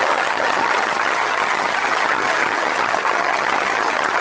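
Large tennis crowd in the stands applauding: dense, steady clapping that eases a little after about a second.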